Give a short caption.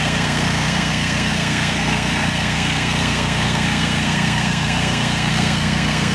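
Engine of a BCS 742 walk-behind two-wheel tractor running steadily under load, driving its front-mounted Blade Runner mower through tall grass.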